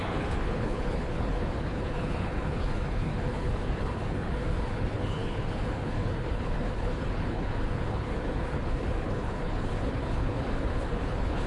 cologne, mediapark, cinedom, foyer
drehtür in foyer der kinoanlage, rolltreppenmechanik und lüftungen, stimmen in grosser halle, nachmittags
soundmap nrw:
projekt :resonanzen - social ambiences/ listen to the people - in & outdoor nearfield recordings